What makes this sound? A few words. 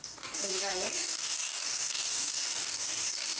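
frying onion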